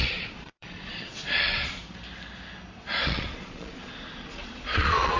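A man breathing hard and winded after a long, heavy walk: four loud breaths about a second and a half apart, the last the loudest.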